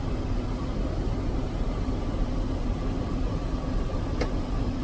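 Steady cabin noise of an airliner in flight, heard from the cockpit: an even rush of airflow and engines with a steady low hum, and a brief click about four seconds in.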